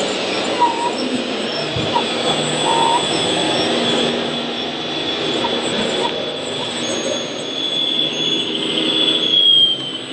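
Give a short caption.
Radio-controlled scale construction machines and trucks running, with a mix of model motor whine and engine-like sound.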